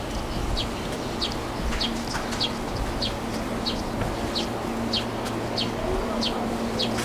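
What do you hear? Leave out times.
Bird chirping.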